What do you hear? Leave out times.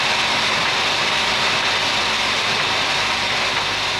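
Sheet-fed offset printing press running steadily.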